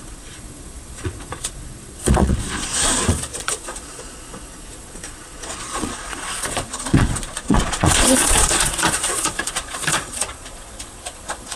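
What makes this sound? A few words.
pigeon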